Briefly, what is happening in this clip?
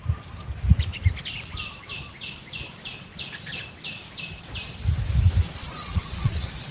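Sogon birds calling.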